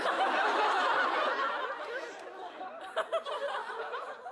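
Studio audience laughing at a punchline, many voices at once. It is loudest at the start and dies away over the next few seconds.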